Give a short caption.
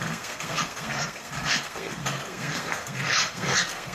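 Domestic pigs in their pens grunting over and over.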